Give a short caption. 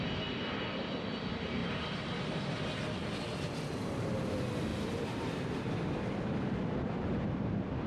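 Airliner on final approach passing low overhead, its engines running with a high whine over the engine noise.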